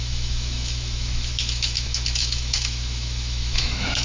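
Computer keyboard keys being typed, a handful of separate clicking keystrokes, over a steady low electrical hum.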